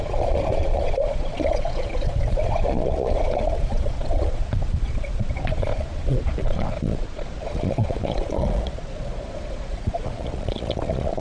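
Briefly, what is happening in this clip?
Muffled underwater water noise around a submerged camera: sloshing and gurgling that swells and fades irregularly over a constant low rumble, with a few faint clicks.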